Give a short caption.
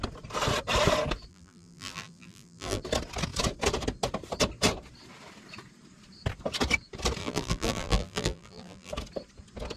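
Gutter guard sections being handled and worked into place between the shingles and the gutter.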